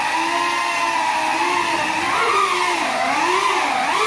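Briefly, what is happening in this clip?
Small FPV quadcopter's electric motors whining as it flies on broken propellers, the pitch rising and falling constantly with the throttle.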